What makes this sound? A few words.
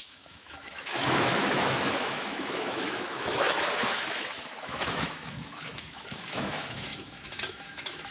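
water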